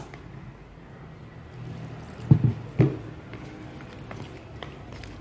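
A spoon stirring squid rings through thick, wet spice batter in a plastic bowl, a soft squishing, with two short louder bumps a little past halfway.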